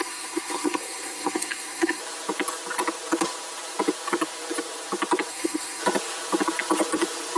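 Typing on a computer keyboard: quick, irregular key clicks, several a second, with one louder keystroke about three seconds in.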